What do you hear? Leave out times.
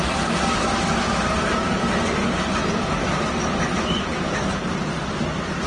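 A train running past on the track, with a steady rumble of wheels on the rails.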